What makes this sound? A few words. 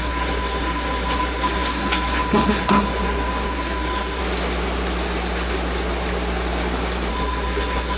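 aquarium pump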